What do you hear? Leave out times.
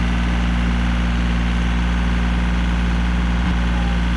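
Yanmar compact tractor's diesel engine running at a steady speed, an even low hum.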